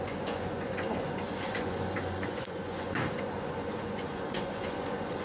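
Plastic dialysis blood tubing and its fittings being handled by gloved hands: a few sharp clicks and one louder knock a little past the middle, over a steady hum.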